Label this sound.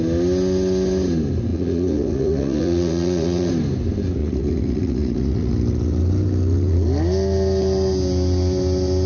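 dragster engine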